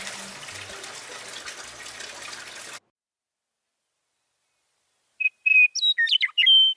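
A songbird calling: a quick run of clear whistled notes, some sliding up and down, lasting about a second and a half, starting near five and a half seconds in. Before it, a steady hiss with a low hum cuts off suddenly about two and a half seconds in, leaving dead silence.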